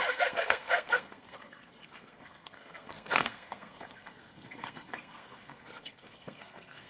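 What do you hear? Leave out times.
Chickens calling and clucking steadily in the background.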